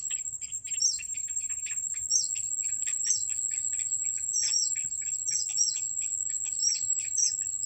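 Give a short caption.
Bittern chicks begging in the nest.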